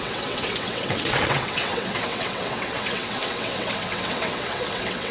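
Steady hiss of running water, with a single sharp knock about a second in.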